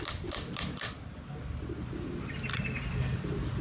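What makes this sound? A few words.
compressor parts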